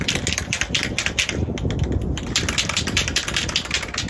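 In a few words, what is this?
spray can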